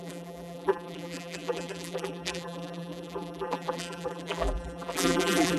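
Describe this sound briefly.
Scattered light clicks and clinks of small objects being handled.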